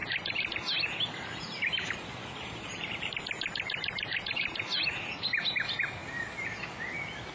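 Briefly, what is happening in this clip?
Nightingale singing: varied phrases of rapid repeated notes and short whistles, broken by pauses, over a faint steady hiss.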